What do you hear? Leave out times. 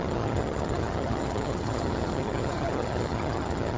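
Steady rush of fast river current over rocks, an even, unbroken noise.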